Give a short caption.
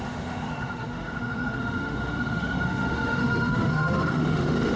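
Alstom Citadis 302 tram approaching a stop, running with a steady electric whine.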